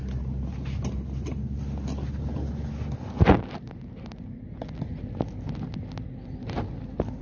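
A steady low hum that stops about three seconds in with one loud, sharp crack, followed by scattered light clicks and knocks.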